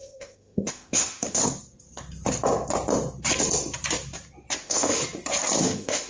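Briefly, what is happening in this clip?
Dry flour being stirred in a metal pot with a spoon and by hand.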